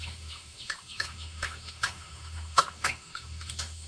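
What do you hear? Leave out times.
Outdoor ambience: a steady high-pitched insect drone.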